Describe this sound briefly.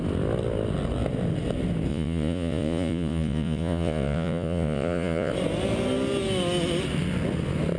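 2012 Kawasaki KX250F's single-cylinder four-stroke engine run hard through a motocross lap, its pitch repeatedly rising and falling with throttle and gear changes. Other dirt bikes run close by.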